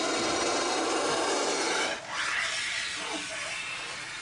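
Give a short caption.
Indian cobra hissing.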